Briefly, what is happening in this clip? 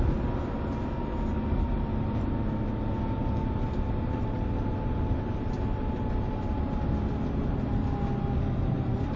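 Volvo B11RT coach's 11-litre six-cylinder diesel engine working hard at road speed, with a high whine running over it, heard from inside the passenger saloon.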